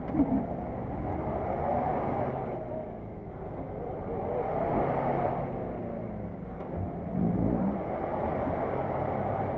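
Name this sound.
SUV engine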